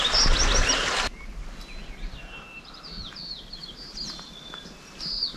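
Small birds chirping in many short, quick high notes over a faint outdoor hiss. About a second in, the sound cuts abruptly to a quieter take where the chirping goes on.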